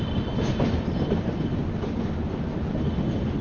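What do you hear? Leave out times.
Passenger express coaches running at speed: a steady rumble of wheels on rail with repeated clickety-clack over the rail joints, heard close up from the side of the moving coach.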